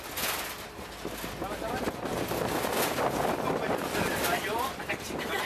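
Vehicle climbing a steep, rough dirt road, heard from the open back: a dense ride noise with knocks and rattles, and wind buffeting the microphone.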